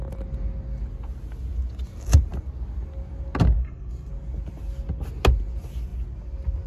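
Third-row seat back of a Toyota Highlander being folded and moved, giving three sharp clunks of the seat frame and latch over a steady low rumble.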